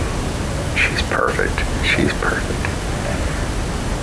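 A man's voice, very soft and close to a whisper, saying a few words from about a second in, over a low room background.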